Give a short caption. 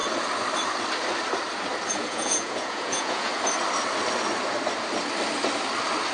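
Three coupled Siemens Desiro diesel multiple units passing close by.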